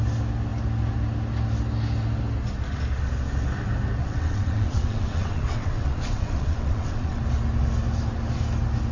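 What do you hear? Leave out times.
Low-floor city bus engine idling steadily while the bus stands still, heard from inside the cabin near the front, with a few light rattles.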